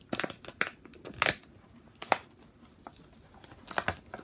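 Small plastic action-figure pieces being handled and fiddled with in the hands: a string of irregular clicks and crinkles, about a dozen over the few seconds.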